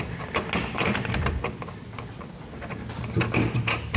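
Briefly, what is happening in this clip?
Socket ratchet clicking in quick runs as it tightens the nuts on the carriage bolts of a garage door opener bracket.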